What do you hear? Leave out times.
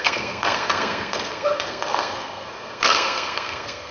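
Badminton rackets striking a shuttlecock in a fast doubles rally.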